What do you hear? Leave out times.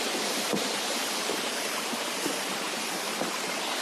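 Shallow rocky stream running over stones, a steady rush of water. Occasional light knocks and crunches of boots stepping on rocks and debris in the stream bed.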